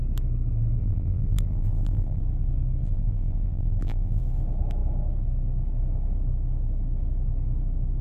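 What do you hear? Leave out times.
Mercedes-Benz car engine idling steadily, a low even drone heard from inside the cabin.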